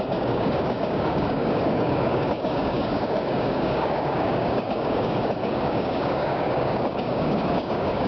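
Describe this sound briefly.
Autorack cars of a fast CSX freight train rolling past close by: a steady, loud rumble of steel wheels on rail, with scattered clicks as the wheels pass over the rail joints.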